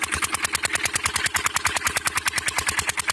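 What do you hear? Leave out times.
Small irrigation pump engine running steadily on LPG from a gas cylinder, with a fast, even firing beat.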